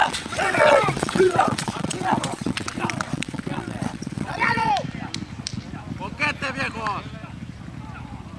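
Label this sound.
crowd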